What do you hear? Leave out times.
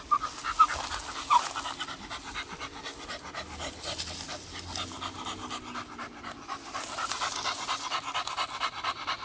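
A beagle panting as it noses and digs in tall grass, with the grass blades rustling.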